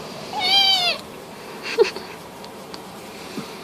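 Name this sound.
cat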